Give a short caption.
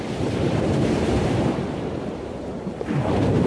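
Strong wind buffeting the microphone in uneven gusts, over the rushing noise of a choppy, whitecapped sea.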